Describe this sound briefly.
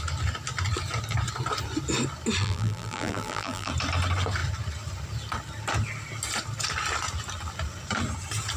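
Metal spoon stirring and scraping in a metal kadai, with irregular clinks against the pan.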